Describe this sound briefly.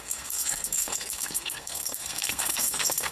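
Two small dogs play-wrestling and chasing each other.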